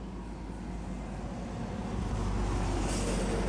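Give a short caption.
A motor vehicle passing close by.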